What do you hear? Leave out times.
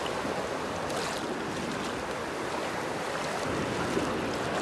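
Ocean surf: waves breaking and washing ashore as a steady rushing noise.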